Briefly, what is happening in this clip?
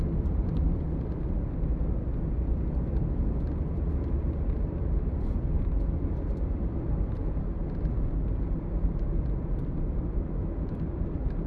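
Steady road and engine rumble inside the cabin of a car driving at highway speed, deep and even throughout.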